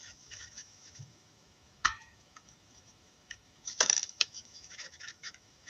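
Hand-held craft flower punch working on stamped cardstock: a sharp knock about two seconds in, then the loudest snap and a quick run of clicks around four seconds as the punch is pressed through the paper, with light paper rustling between.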